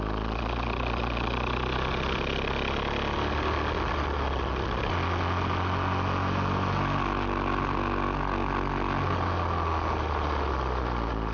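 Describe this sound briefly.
Racing kart engine heard from on board at race speed.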